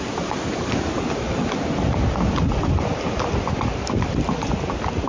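Hooves of a ridden horse clip-clopping along a path, a few uneven beats a second.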